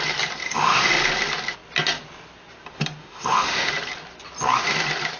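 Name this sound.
sewing machine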